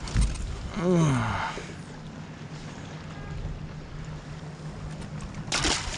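Water and wind around a small aluminium fishing boat over a steady low hum, with a short falling vocal groan about a second in. Near the end comes a sharp splash as a catfish is dropped back into the lake.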